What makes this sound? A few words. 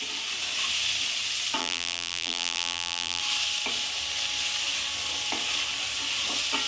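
frying food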